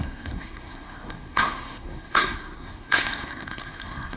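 Three sharp clicks a little under a second apart, the last with a short ringing tail, from handling and flicking the Bean Boozled spinner wheel.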